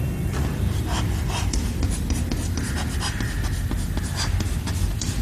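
Chalk writing on a chalkboard: a quick run of short scratches and taps as letters and an arrow are written, starting about half a second in.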